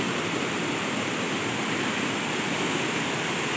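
A fast, rocky river rushing over stones, heard as a steady, even hiss of running water.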